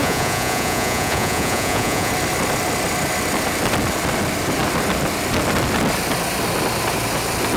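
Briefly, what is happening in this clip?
Motorcycle with sidecar under way at a steady cruise, its engine running evenly under heavy wind and road noise.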